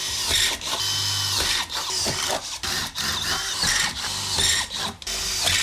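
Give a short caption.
Cordless drill with a 3/16-inch bit drilling screw holes through the van's metal rear-door panel, in a series of short runs that start and stop again and again.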